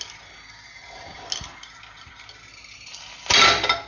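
Pressure cooker lid being worked loose by its handle after cooking: a few faint metal clicks, then near the end one sudden loud clack that dies away within half a second as the lid comes free.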